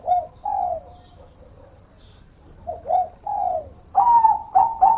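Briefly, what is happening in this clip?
Bangkok-type zebra dove (perkutut) singing.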